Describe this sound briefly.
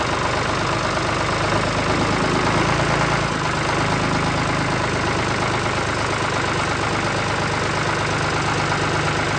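Engine of a small outrigger fishing boat running steadily.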